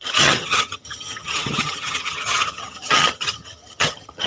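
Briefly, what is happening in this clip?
Plastic and cloth bags rustling and crinkling as they are handled and passed from hand to hand, with scattered small knocks. The sound breaks off abruptly a few times.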